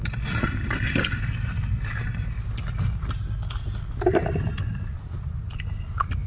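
Eating sounds at close range: scattered small crunches and mouth clicks as raw greens are chewed, over a steady low rumble.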